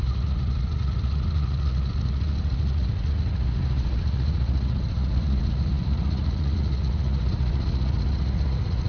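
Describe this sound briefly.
Harley-Davidson V-twin motorcycle engine running steadily on the move, a heavy low drone throughout.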